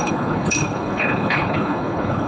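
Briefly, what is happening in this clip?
A metal spoon clinking and scraping against a small glass bowl as soaked poppy seeds are scraped out.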